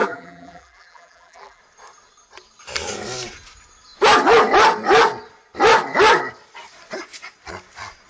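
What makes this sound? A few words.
dog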